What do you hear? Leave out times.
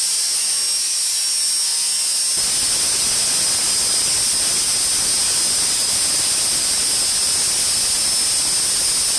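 Corded circular saw with a Diablo metal-cutting blade cutting through stainless steel sheet.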